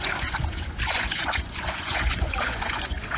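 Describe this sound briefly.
Bare feet wading through shallow water, sloshing and splashing irregularly with each step.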